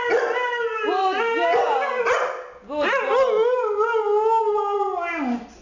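A Siberian husky and a Labrador retriever howl together in two long, wavering phrases, sliding up and down in pitch. There is a short break about halfway through.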